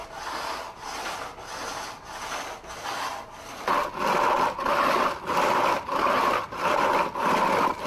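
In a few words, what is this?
polishing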